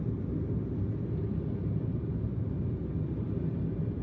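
Steady low rumble of an airliner's jet engines and rushing air, heard from inside the cabin during the climb after take-off.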